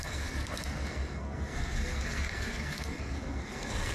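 Spinning reel being cranked to reel in a hooked fish: a steady soft whir with a few faint clicks, over a low rumble.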